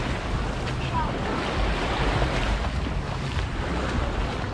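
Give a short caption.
Sea waves washing onto a beach.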